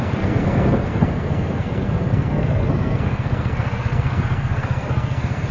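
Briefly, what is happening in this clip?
Idling engines of a queue of stopped trucks and cars: a steady low rumble.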